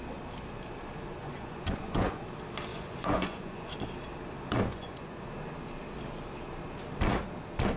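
Heavy cleaver chopping a mullet crosswise into steaks on a round wooden chopping block: about six sharp chops at uneven intervals, starting about one and a half seconds in, over steady background noise.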